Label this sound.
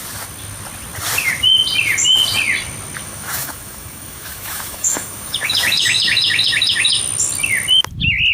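bird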